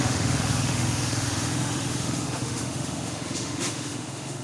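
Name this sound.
vehicle engine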